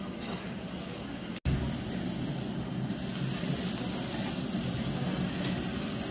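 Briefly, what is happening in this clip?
Beef sizzling on a charcoal grill.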